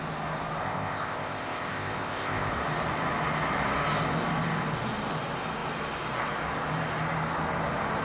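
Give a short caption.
Vehicle noise, a steady rumble and rush that swells and fades several times.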